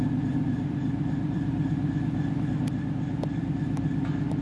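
2018 Ford Mustang GT's 5.0-litre V8 idling steadily and loudly through a straight-piped exhaust with an X-pipe and no mufflers. A few faint clicks come in the second half.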